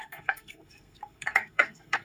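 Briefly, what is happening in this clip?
A metal spoon stirring a thick paste in a ceramic plate, clinking and scraping against the plate in quick, irregular strokes.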